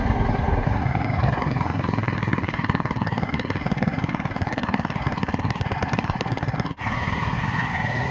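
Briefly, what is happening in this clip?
Homemade boat kicker motor, a small air-cooled lawn-mower-type engine, running steadily under load and pushing a loaded pontoon boat.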